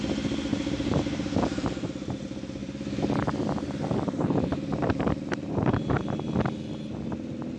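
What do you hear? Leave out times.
Engine of a moving vehicle running steadily, heard from on board in traffic.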